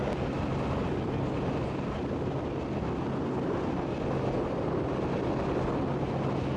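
Outboard motor of an inflatable boat running at a steady cruising speed, with a constant low engine tone under a rush of wind and water noise.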